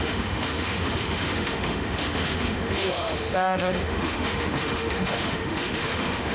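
VIA Rail stainless-steel passenger cars rolling past with a steady rumble, their wheels clicking over the rail joints.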